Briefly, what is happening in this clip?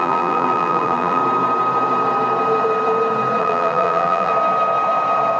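Stepper motors of a CNC router table driving the axes on rapid moves, giving a steady high whine with a constant level and no breaks.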